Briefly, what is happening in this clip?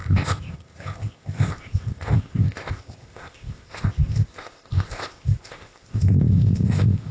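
Footsteps crunching through dry grass and stubble as a person walks across a field, with wind buffeting the phone's microphone in long, uneven low gusts.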